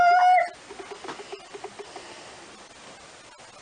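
A woman's high, drawn-out vocal whine that rises and then holds for under a second, then near quiet with faint small clicks.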